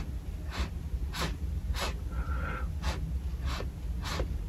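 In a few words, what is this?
breath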